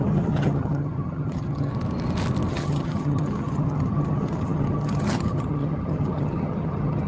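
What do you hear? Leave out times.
Steady road and engine noise inside a vehicle cruising on a highway, with a thin steady whine throughout.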